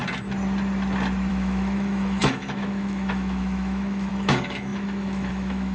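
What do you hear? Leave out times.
John Deere 310D backhoe's diesel engine running steadily under load.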